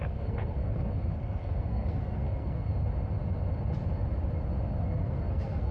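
Freight cars rolling across a steel truss trestle: a steady low rumble of wheels on rail, with a sharp click every couple of seconds.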